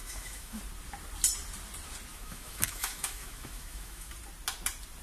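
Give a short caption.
Scattered light clicks and knocks as the jointed arm of an LED teeth-whitening lamp is swung round and positioned.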